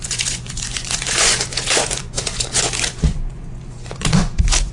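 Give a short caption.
Plastic wrappers of basketball trading-card packs crinkling and tearing as the packs are opened and the cards handled, in repeated short rustles. A few sharp knocks come through.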